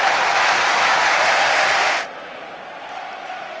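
Football stadium crowd applauding loudly, cutting off abruptly a little over two seconds in and leaving a much quieter crowd hum.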